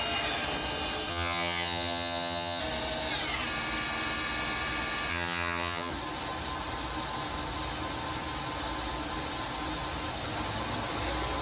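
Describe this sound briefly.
Tsugami SS-20 Swiss-type CNC lathe running a machining cycle.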